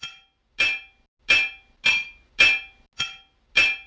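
Hammer striking an anvil: a series of about eight sharp metallic clangs, roughly two a second, each ringing briefly at a high pitch.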